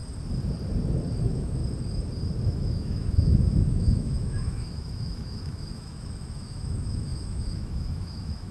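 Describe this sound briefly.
Steady high-pitched insect trill over a low rumbling background noise.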